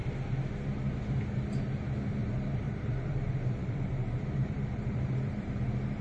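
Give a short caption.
MTR Kwun Tong Line M-Train heard from inside a passenger car as it runs through the tunnel: a steady rumble of wheels on rail with a low motor hum.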